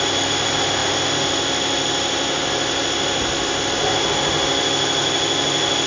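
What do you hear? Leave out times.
Mazak CNC lathe running its part program.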